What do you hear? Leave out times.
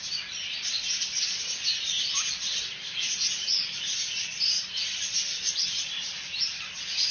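Budgerigars chattering and chirping, many quick high chirps overlapping without let-up.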